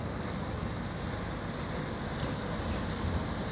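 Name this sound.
tram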